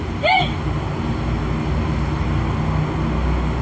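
A cat gives one short meow about half a second in, rising then falling in pitch.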